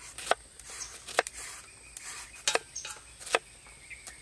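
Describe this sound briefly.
Kitchen knives slicing small round green eggplants against a thick wooden chopping board: about ten sharp, irregular knocks as each blade cuts through and strikes the wood.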